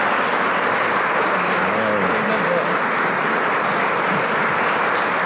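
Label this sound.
applause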